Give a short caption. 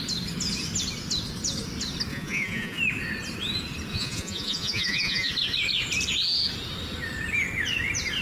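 Small birds chirping.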